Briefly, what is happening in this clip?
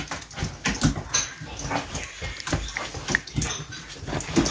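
Wheaten terrier mix barking and whining, all worked up.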